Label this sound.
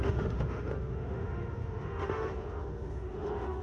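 engine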